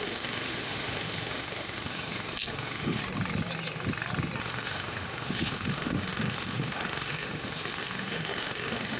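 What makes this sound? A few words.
rally car engine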